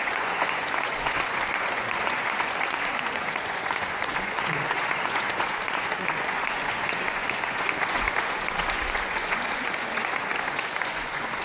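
Audience applauding, a dense patter of hand claps with single sharp claps standing out, dying away near the end.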